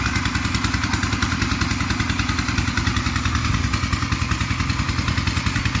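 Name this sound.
engine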